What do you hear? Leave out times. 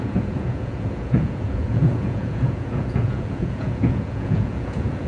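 Long Island Rail Road electric commuter train running along the track, heard from on board: a steady low rumble of wheels on rail that swells and dips unevenly, with occasional sharp clicks.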